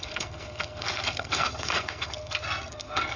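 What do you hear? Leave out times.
Small shovel scraping and shifting coals in a burning coal forge, with irregular crackles and scrapes from the coal, over a steady low hum.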